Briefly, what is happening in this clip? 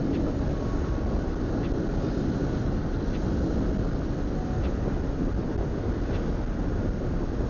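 Motorcycle cruising at steady speed, its engine and the rush of riding loud and unbroken.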